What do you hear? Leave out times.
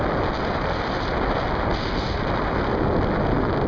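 Water rushing and splashing along the lee side of a heeled sailboat's hull at over 8 knots, mixed with wind buffeting the microphone.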